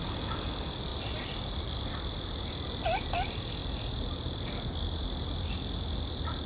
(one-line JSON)
{"title": "福州山公園, Da'an District - Frog and insects sound", "date": "2015-07-05 20:04:00", "description": "In the park, Sound of insects, Frog sound\nZoom H2n MS+XY", "latitude": "25.02", "longitude": "121.55", "altitude": "22", "timezone": "Asia/Taipei"}